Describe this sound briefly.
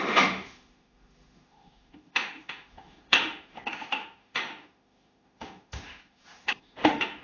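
Metal clattering and scraping as a piston and its ring compressor are worked loose from a cylinder bore, where the oil ring has caught in the compressor.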